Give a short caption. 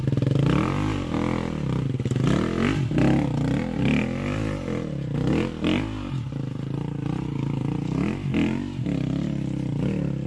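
Dirt bike engine revving up and down over and over as it climbs a steep, rutted dirt trail.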